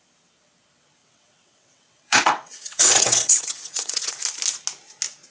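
Kitchen handling noises: silent at first, then a sudden clatter about one and a half seconds in as a knife is dropped into a stainless steel sink. A couple of seconds of crinkling and light clicking follow as a paper sachet of vanillin is handled.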